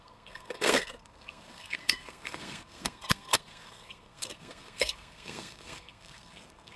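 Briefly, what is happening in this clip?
Metal camping cookware being handled: a lid pulled off a small pot and small metal pieces set down, giving several sharp clinks and taps.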